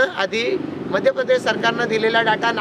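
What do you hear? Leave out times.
A man speaking Marathi in a public address, with a vehicle passing in the background.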